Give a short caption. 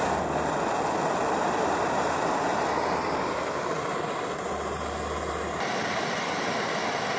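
Pressurised petrol camping stove burning at full flame, a loud, steady rushing hiss from the burner.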